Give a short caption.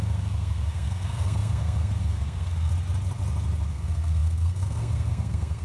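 Mustang race car's engine being started.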